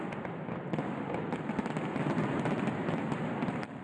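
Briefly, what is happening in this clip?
Professional aerial fireworks shells going off in a dense, continuous barrage like a finale, burst after burst running into one another with hardly a gap, the sound dipping briefly a few times before picking up again.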